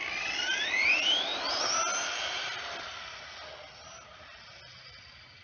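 ARRMA Senton 3S BLX RC truck's brushless motor whining under hard acceleration on a 2S LiPo, rising steadily in pitch for about two seconds. It then holds a high whine that fades away as the truck speeds off down the road.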